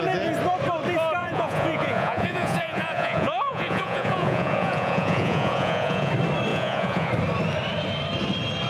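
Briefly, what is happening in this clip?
Basketball being dribbled and bouncing on a hardwood court during live play, over continuous arena crowd noise with many voices shouting.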